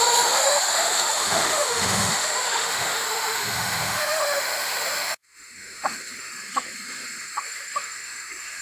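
Small motorbike engine running as it pulls away, over the rush of a rocky stream. About four and a half seconds in, an abrupt cut to a quieter stream murmur, with four short clucks from a white hen.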